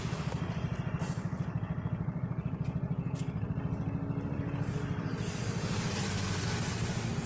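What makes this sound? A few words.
vehicle engine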